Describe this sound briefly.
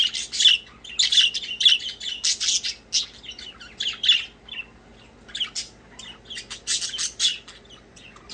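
Pet budgerigars chirping in quick, high runs of chatter, with short pauses between runs.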